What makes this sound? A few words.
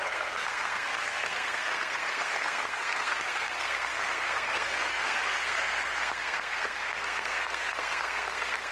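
audience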